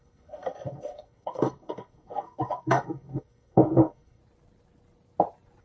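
A plastic measuring cup is knocked and tapped against a plastic funnel on a glass jar to shake out the last of a dry powder. It makes a cluster of irregular knocks and rattles, then a single click about five seconds in.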